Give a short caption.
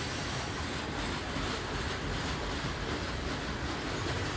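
Freight cars rolling past: steel wheels running on the rails with a steady rumble and some wheel squeal.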